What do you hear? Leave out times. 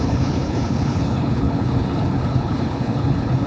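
Interior sound of a Hudson-Bergen Light Rail car running and slowing: a steady rumble and hum of motors and wheels on rail.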